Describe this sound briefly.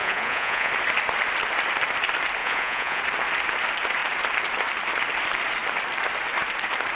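Theatre audience applauding: dense, steady clapping from a large crowd.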